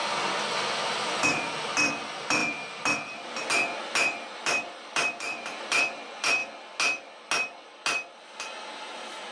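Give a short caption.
A gas forge burning with a steady rushing noise.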